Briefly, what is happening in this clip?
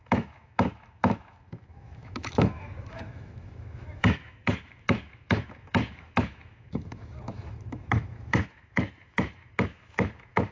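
A forged 80CrV2 steel blade chopping into an oak log.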